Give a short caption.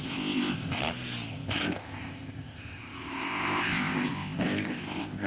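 Motocross dirt bikes racing on a dirt track, engines revving up and dropping back in pitch again and again as the bikes accelerate and back off.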